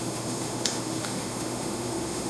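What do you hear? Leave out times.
A few faint clicks and light rustles of hands handling an Apple Watch charger and its cardboard-and-paper packaging.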